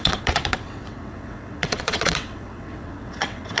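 Computer keyboard typing in three short bursts of quick keystrokes: one right at the start, one about two seconds in, and one near the end.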